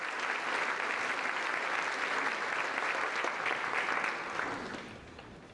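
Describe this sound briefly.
Audience applauding.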